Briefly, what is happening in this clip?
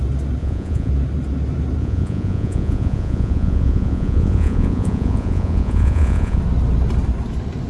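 Car noise: a steady engine hum with a hiss over it.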